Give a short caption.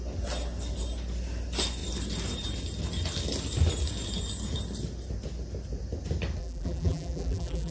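Kittens' paws pattering and scrabbling on a cork floor mat as they play, a run of quick, irregular light taps and scratches.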